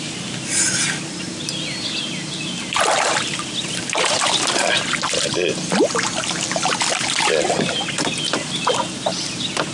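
Hooked smallmouth bass splashing and thrashing at the surface beside the boat as it is reeled in and landed, in short irregular bursts from about two and a half seconds in.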